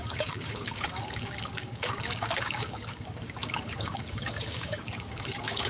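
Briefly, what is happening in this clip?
River water lapping and trickling against concrete revetment blocks at the water's edge.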